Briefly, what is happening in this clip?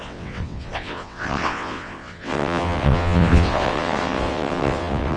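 Water splashing and lapping around a sea kayak, with scattered small splashes and knocks.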